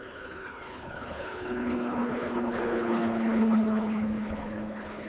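Electric RC model P-47 Thunderbolt on a 4S battery with its stock 14x12 wood propeller, making a flyby: a steady motor-and-propeller drone that swells to a peak about three and a half seconds in, then fades as it passes.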